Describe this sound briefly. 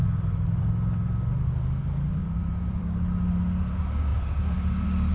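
Low, steady engine drone whose pitch drifts slowly upward, with a faint thin whine above it.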